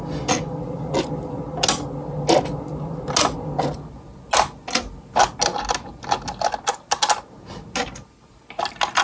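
Small plastic toy vehicles clicking and clattering as they are picked up and set down one by one on a plastic display stand: a string of irregular sharp clicks, coming faster in the second half.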